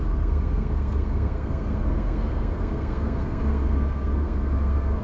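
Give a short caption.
Snowcat's diesel engine running steadily as the machine drives over a groomed ski slope, heard from inside the cab as a constant low drone with a steady hum.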